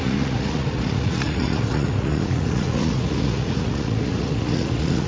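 ATV engine running steadily as the quad is driven over rough dirt mounds.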